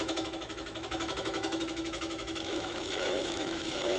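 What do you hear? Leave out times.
Wood lathe running with a steady hum while a turning gouge cuts into a spinning walnut-and-epoxy vase blank.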